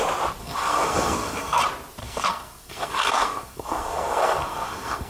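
Trowel scraping and rubbing over wet EIFS base coat as fiberglass mesh is embedded into it, in a series of uneven strokes, a few of them sharper than the rest.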